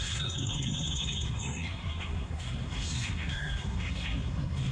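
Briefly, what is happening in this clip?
Birds chirping and calling in the trees, many short notes coming and going, over a steady low rumble.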